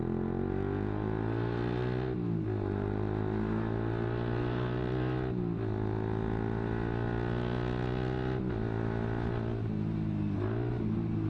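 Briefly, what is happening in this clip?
Suzuki GSX-R150's single-cylinder engine running through a WRX GP5K1 aftermarket full-system exhaust.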